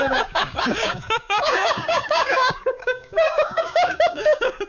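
Several men laughing hard together, overlapping bursts of laughter.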